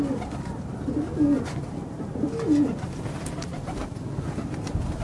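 Domestic pigeons cooing: three low coos, about a second apart.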